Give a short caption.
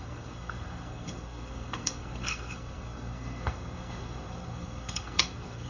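Scattered light clicks and taps from the cassette mechanism's sheet-metal chassis and drive motor as they are handled and fitted together.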